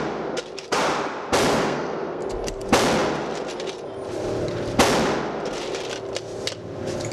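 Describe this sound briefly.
Gunshots in an indoor shooting range.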